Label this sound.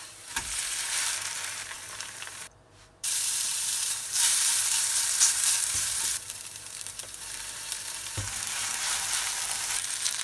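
frying food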